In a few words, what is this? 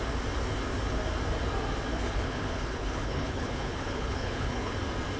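ship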